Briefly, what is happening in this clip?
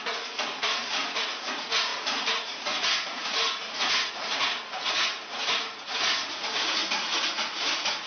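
Large bells worn by a group of Klaubauf (Krampus) figures, clanging continuously and unevenly as they walk. It is a dense, loud metallic clatter of many overlapping strikes over a steady ringing tone.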